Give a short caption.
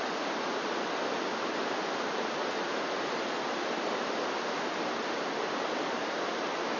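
Shallow, rocky river running: a steady, even rush of flowing water that holds the same level throughout.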